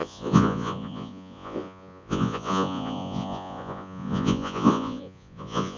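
Crappie being dropped one by one from a landing net into a boat's aluminium livewell: a series of wet slaps, splashes and knocks as each fish lands and flops in the water.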